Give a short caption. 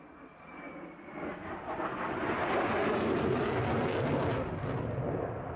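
Sukhoi Su-27 fighter's twin AL-31F turbofan jet engines, a loud, dense rush as the jet manoeuvres overhead.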